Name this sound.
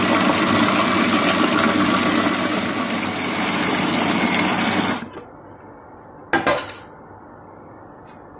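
food processor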